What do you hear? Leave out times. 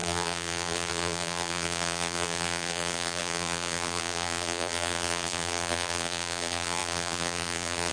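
Steady rush of water from a fast-flowing irrigation channel.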